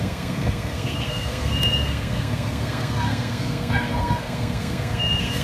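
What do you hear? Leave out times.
Steady low rumble of engines or traffic.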